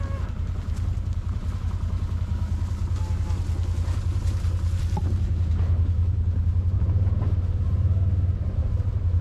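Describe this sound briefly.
Farm utility vehicle's engine running steadily at idle, a low even rumble.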